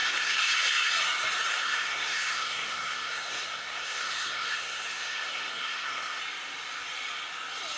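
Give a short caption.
Steam locomotive passing close by, giving off a loud steady hiss of steam with a light mechanical clatter.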